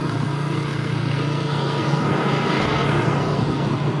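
Motor scooter engine running steadily at cruising speed, a low hum under road and wind noise that swells briefly about halfway through.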